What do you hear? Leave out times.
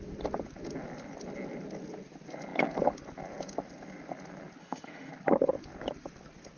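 Underwater sound picked up by a camera in its waterproof housing: irregular clicks, knocks and crackles over a low rush of moving water that comes and goes.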